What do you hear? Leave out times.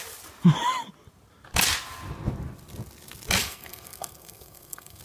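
Roman candle firing, a series of sharp pops.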